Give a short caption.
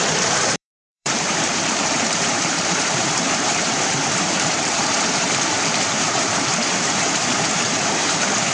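Rocky stream rushing and splashing over boulders in small cascades, a steady loud rush.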